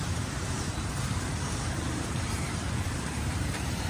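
Steady city traffic noise with a constant low rumble, from motorbikes, tuk-tuks and cars on the road.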